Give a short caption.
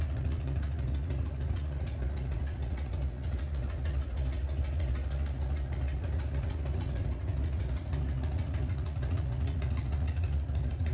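Harley-Davidson Evolution V-twin of a 1994 Heritage Softail Nostalgia, carbureted, idling steadily through Samson exhaust pipes.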